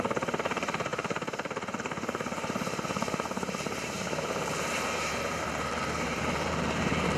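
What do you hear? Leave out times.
Sikorsky UH-60 Black Hawk running on the ground with its rotors turning: the steady whine of its twin T700 turboshaft engines, with several held tones, over the rush and beat of the spinning main and tail rotors.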